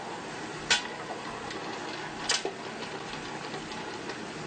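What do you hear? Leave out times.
Popcorn popping in a popcorn popper under its clear dome lid.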